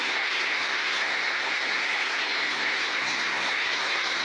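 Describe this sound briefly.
Crowd applauding.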